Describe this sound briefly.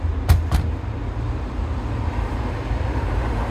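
Steady low rumble of road traffic, with a few sharp clicks and taps.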